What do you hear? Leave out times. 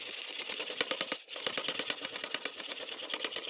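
Steady abrasive scrubbing or sanding, a dense rasping hiss made of rapid strokes.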